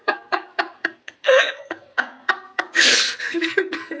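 A man laughing in quick repeated bursts, about four or five a second, with a loud breathy gasp about two and a half seconds in.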